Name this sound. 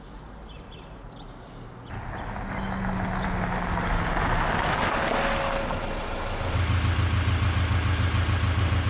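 car engine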